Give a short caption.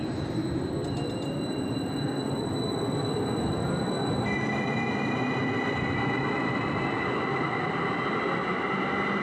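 Electric multiple unit pulling away and accelerating.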